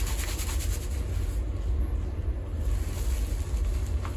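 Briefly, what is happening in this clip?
Fingers vigorously scrubbing a thickly lathered scalp during a seated salon shampoo: a continuous wet, crackling rub of shampoo foam and hair, unbroken throughout, over a steady low rumble.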